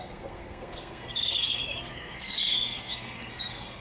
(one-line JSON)
{"title": "Egenolfstraße, Limburg an der Lahn, Deutschland - Vogelstimmen am Morgen", "date": "2022-05-13 05:30:00", "description": "Frühmorgendliches Vogelstimmenkonzert in der Egenolfstraße in Limburg an der Lahn", "latitude": "50.38", "longitude": "8.07", "altitude": "150", "timezone": "Europe/Berlin"}